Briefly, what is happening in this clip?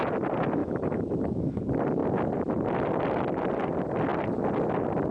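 Wind buffeting the camera microphone.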